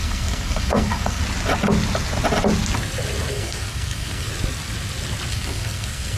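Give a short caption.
Steel chisel chopping into a wooden beam to cut a joint notch by hand.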